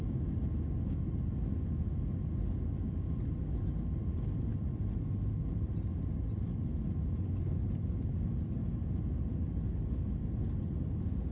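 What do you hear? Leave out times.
Boeing 737 MAX 8 heard from the cabin on its takeoff run: the CFM LEAP-1B engines at high thrust and the wheels rolling on the runway make a steady, loud, low rumble with a faint steady whine.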